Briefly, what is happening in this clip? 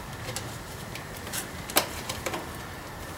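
Hand ratchet turning throttle-body mounting bolts.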